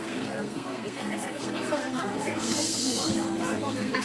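Indistinct chatter of a group of young people, with a brief hiss about three seconds in.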